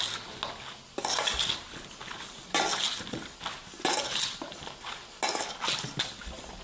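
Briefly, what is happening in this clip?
Metal spoon stirring and tossing starch-dusted eggplant cubes in a stainless steel bowl, with irregular clinks and scrapes of the spoon against the bowl.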